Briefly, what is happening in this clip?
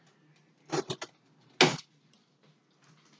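Hands handling a cup while ingredients are put into a drink: a knock.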